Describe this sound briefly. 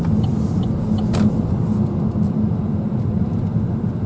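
Car cabin noise while driving.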